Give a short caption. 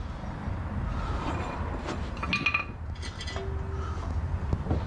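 Hand tools working on metal.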